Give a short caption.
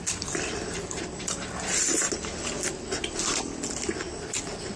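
Close-up eating sounds of a man chewing a mouthful of rice and curry eaten by hand: wet chewing and mouth clicks, with a few louder smacks.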